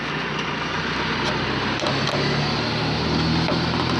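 A few short, sharp plastic clicks and taps as the tail light cluster's wiring connector is handled and its release tab pressed to unplug it, over a steady low hum.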